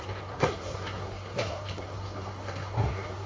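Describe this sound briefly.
Kitchen cabinet door being opened and things handled: scattered light knocks and clicks.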